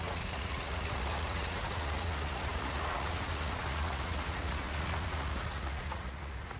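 Pickup truck engine running with a steady low rumble and a noisy hiss, fading in at the start and fading out near the end.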